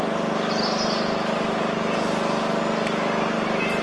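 A steady low mechanical hum with a few brief high chirps over it.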